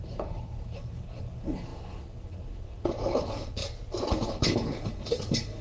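Steel square tubing knocking and scraping as one tube is slid into the square receiver of the stand: a series of sharp metal clanks, heaviest from about three seconds in, with the loudest around four seconds in and just before the end, over a low steady hum.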